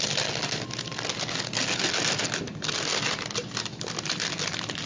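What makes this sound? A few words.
plastic bag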